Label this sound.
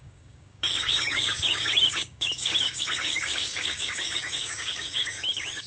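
bird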